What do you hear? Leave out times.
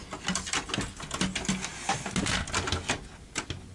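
Irregular clicks, taps and rattles of the top cover and inner parts of a Sony CHC-CL5MD mini hi-fi system being handled and fitted back together.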